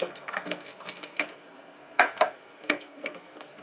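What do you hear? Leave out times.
Metal spoon scraping and clicking against an aluminium mess tin as cooked paella rice is scooped out.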